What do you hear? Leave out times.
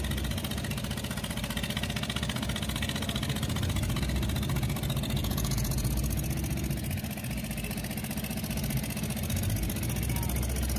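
Fishing boat's inboard engine running steadily at low speed, a deep continuous chug.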